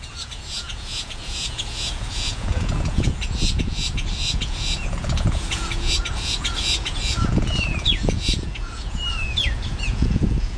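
Boat-tailed grackles calling: a long, rapid series of harsh notes, then a few short whistled notes that slide in pitch near the end, over a low rumble.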